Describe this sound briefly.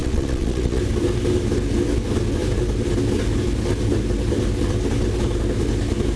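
Dodge Ram SRT-10's 8.3-litre V10 running on a chassis dyno.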